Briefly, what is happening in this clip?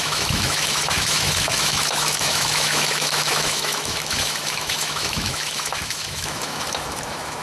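Water running from a public drinking fountain, with scattered sharp clicks and a steady low hum underneath.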